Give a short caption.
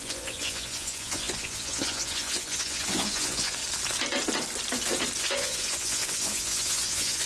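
Food pan-frying in a layer of hot oil: a steady sizzle with a dense crackle.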